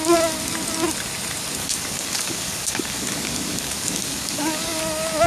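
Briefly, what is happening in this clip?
Wood campfire crackling, with scattered sharp pops.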